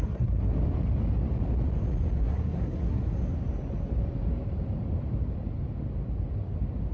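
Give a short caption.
Motorcycle riding noise: a Suzuki Gixxer SF's single-cylinder engine running at road speed under heavy wind rush on the microphone.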